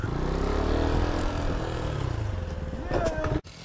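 Motorcycle engine revving: the pitch climbs for about a second and a half, then falls back, and the sound cuts off suddenly near the end.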